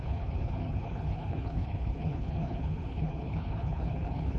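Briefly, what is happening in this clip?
Cabin noise of an SMRT CT251 Thomson–East Coast Line metro train running in service: a steady low rumble of wheels on rail with a constant hum.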